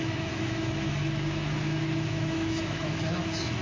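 Vibration-test shaker running, with the grism fixture mounted on it: a steady mechanical hum with a held low tone and a low buzz that swells and eases.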